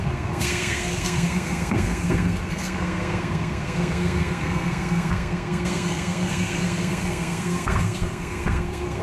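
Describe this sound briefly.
Interior of a trolleybus in motion: the electric traction drive gives a steady whine over the rumble of the road.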